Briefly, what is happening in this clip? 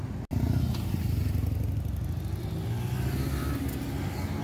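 Busy street traffic: a city bus and cars passing and pulling away, their engine hum rising and falling in pitch, with several louder passes.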